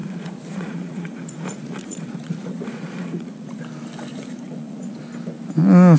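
A crappie being reeled in on a long spinning rod: faint ticks of the spinning reel and rod handling over wind noise on the microphone and a steady low hum. A short voice-like call about six seconds in.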